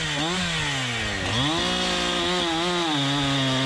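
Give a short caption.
Two-stroke chainsaw running at high revs and cutting through a maple log about 17 inches across. The engine pitch keeps rising and falling as the throttle is worked and the chain bites.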